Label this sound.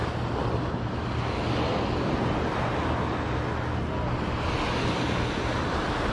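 ocean waves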